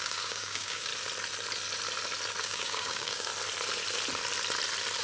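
Chicken legs frying in hot fat in a stainless steel pot while they are turned with metal tongs: a steady sizzle with small crackles.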